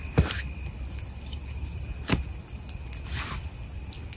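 Large carbon-steel Skrama 240 knife cutting into a wooden stick: two sharp strokes about two seconds apart, then a softer scrape.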